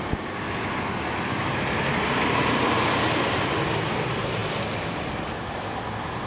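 Inside a NABI 40-SFW transit bus near the rear: its Cummins ISL9 diesel engine running with road noise as the bus moves. The sound swells to a peak about two and a half seconds in and then eases off, with a single sharp click just under half a second in.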